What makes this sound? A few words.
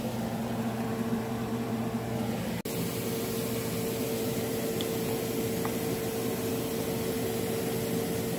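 hum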